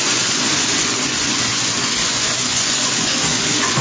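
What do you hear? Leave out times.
Automatic paper straw counting and packing machine running, a steady mechanical din with a constant high hiss over it and a few faint ticks.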